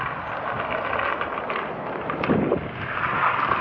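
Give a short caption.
A car driving past on the paved street.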